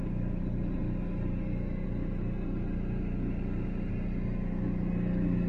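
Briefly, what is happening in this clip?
A steady machine drone.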